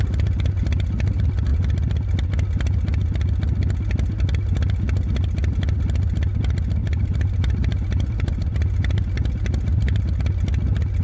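A motorcycle engine running loudly at a steady speed, with a rapid, even clatter and no revving up or down.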